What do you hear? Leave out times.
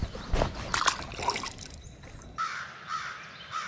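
A few knocks and rattles of gear being handled on a kayak.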